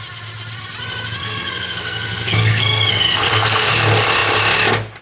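A cordless drill's motor running with a whine that rises in pitch and grows louder about two and a half seconds in, holds steady, then stops near the end.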